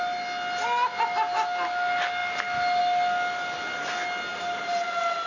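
A factory siren sounding one long, steady wail, the signal for the lunch break. Its pitch sags slightly near the end.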